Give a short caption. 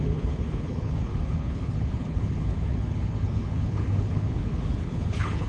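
C151B MRT train pulling away from an elevated station, its running sound fading into a steady low hum.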